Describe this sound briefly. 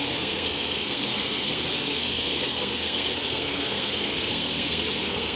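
Tractor-driven wheat thresher running under load as wheat sheaves are fed into it.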